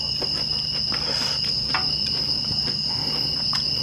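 Steady, unbroken high-pitched chirring of night insects, with a few faint clicks over it.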